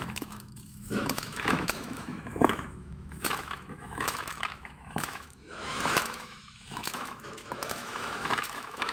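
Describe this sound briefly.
Cardboard box and packaging being opened by hand: irregular bursts of rustling, crackling and tearing, with scattered sharp clicks and knocks.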